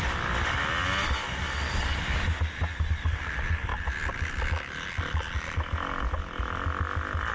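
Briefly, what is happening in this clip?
KTM 250 SX-F four-stroke single-cylinder motocross engine running hard under race load, its revs rising and falling with the throttle.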